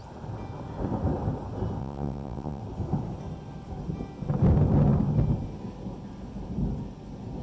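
Thunder rumbling, rolling in about half a second in and loudest around four and a half seconds in, with rain falling.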